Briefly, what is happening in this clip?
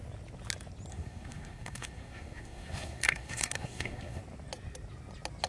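Scattered sharp clicks and taps of eggs being cracked into a clay pan over a wood fire and a knife stirring them against the pan.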